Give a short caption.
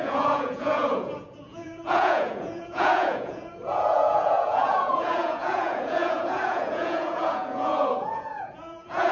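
A large group of soldiers' voices chanting and shouting in unison.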